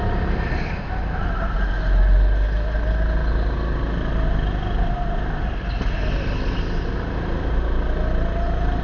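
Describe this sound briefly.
Go-kart running at speed, heard from on board. Its motor's pitch rises and falls several times as it speeds up and slows through the corners, over a steady low rumble.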